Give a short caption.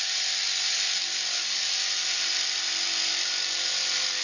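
Electric jigsaw mounted upside down under a table, running steadily as its blade saws through a piece of brass pushed into it.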